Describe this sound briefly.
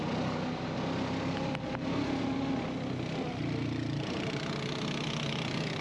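Side-by-side buggy's engine running on the move, heard from on board, its pitch rising and falling with the throttle over a steady rush of wind and tyre noise.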